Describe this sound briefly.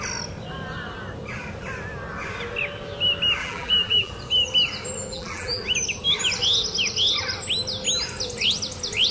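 Several songbirds singing together.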